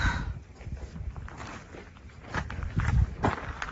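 Footsteps on a dirt-and-gravel path, a quiet, irregular series of low thuds and scuffs.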